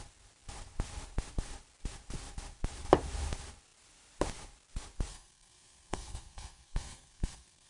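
Toy poodle crunching and gnawing a raw meaty turkey bone: irregular sharp cracks and clicks of teeth on bone, several a second, in bouts with short pauses between them.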